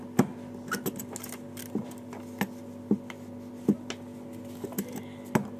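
Hands handling paper at a table: scattered light clicks and taps, about a dozen, irregularly spaced, over a steady low hum.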